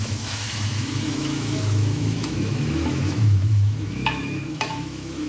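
Chicken karahi sizzling in an aluminium karahi as freshly added stock hits the hot oil, stirred with a spatula that knocks against the pan three times with a short metallic ring. A low rumble runs underneath.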